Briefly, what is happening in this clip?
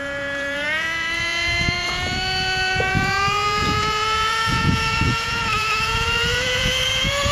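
RC model flying boat's motor and propeller whining at high throttle as it taxis across the water.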